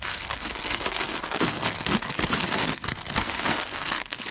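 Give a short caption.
Packaging crinkling and rustling continuously as items are handled and unwrapped, with many small crackles.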